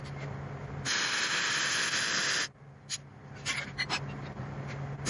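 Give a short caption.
MIG welding on steel: a series of short welds, each a burst of crackling, sputtering arc noise.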